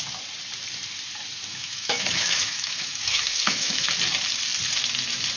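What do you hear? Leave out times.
Bacon pieces, later joined by chopped onion, frying in their own fat in a frying pan and sizzling steadily while a wooden spatula stirs and scrapes them.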